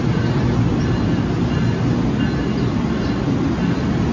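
NJ Transit MultiLevel bilevel passenger coaches rolling past on the rails, a steady low rumble of steel wheels on track.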